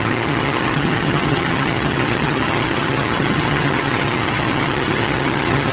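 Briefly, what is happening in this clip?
Engine of an idling emergency vehicle, a steady even hum with a faint steady tone running under it.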